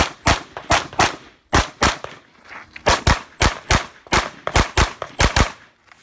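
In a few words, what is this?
pistol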